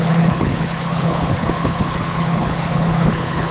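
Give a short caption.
Aluminium fishing boat running at speed under outboard power: a low motor drone with wind buffeting the microphone and spray rushing along the hull.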